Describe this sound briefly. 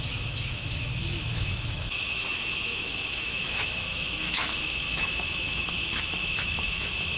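Insects trilling steadily in a high, even chorus.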